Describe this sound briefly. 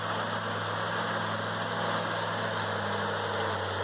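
Diesel engine of a loaded articulated dump truck running as it drives up and passes close by.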